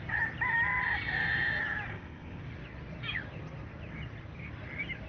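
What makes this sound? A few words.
rooster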